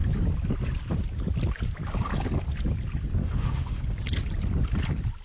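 Wind buffeting the microphone in a heavy, fluttering rumble, over water splashing and lapping against the hull of a small pack canoe being paddled.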